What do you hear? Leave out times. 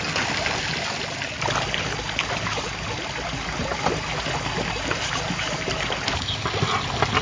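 Water trickling and splashing steadily.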